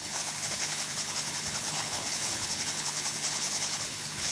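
Gram flour (besan) being sifted by hand through a steel mesh sieve: a soft, steady scratchy hiss of flour rubbing through the mesh, a little louder near the end.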